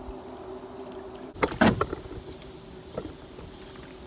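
Steady high-pitched chorus of crickets and other insects around a pond, with a brief loud clatter of sudden knocks about one and a half seconds in.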